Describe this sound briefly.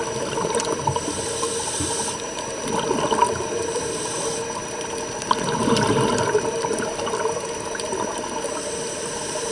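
Scuba diver breathing through a regulator, heard underwater.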